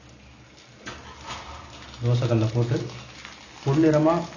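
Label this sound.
male speech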